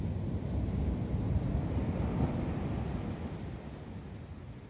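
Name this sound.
ocean surf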